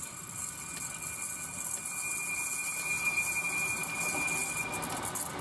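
Electric locomotive E422.0003 and its carriages approaching on curved track, the rumble of the train growing steadily louder. A thin, steady high squeal, typical of wheels on a curve, runs through it and stops near the end.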